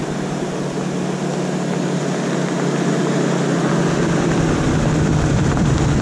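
Third-generation Toyota 4Runner running as it drives toward the listener, a steady low engine hum that grows gradually louder as it approaches.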